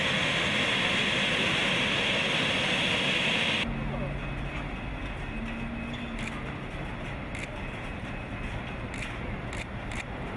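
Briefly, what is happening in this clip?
Steady aircraft engine noise on an airport apron.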